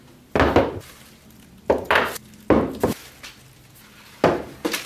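Knocks and clatter of catch-can kit parts (a catch can, rubber hoses and metal hose clamps) being lifted from a cardboard box and set down on a wooden workbench, in several separate bursts a second or so apart.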